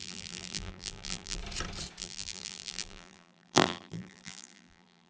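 Small brush scrubbing salt and sandy grime off the inner mechanism of a corroded spinning reel: a quick run of scratchy strokes for about three seconds. Then a single sharp knock about four seconds in, with a lighter one just after.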